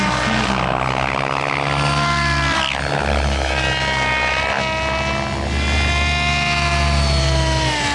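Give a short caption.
Compass Chronos 700 RC helicopter flying 3D aerobatics. Its rotor and motor whine swings up and down in pitch as it swoops and flips, over a steady rush of rotor noise.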